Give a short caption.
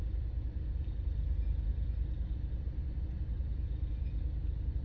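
Steady low rumble of car engines and road traffic.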